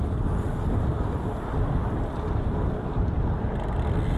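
Wind buffeting the microphone of a handlebar-mounted camera on a road bike riding at speed, a loud steady rumble with tyre noise from the road.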